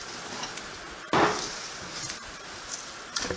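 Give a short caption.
A heavy boxed model kit being handled and turned over: a few knocks and scrapes against a surface.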